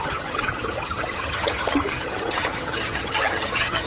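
Shallow stream water trickling steadily, with scattered soft clicks and a sharper tap near the end.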